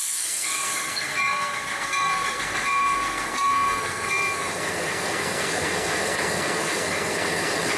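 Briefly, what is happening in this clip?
San Diego Coaster F40PHM-2C diesel locomotive running loudly and steadily close by as it stands at the station platform.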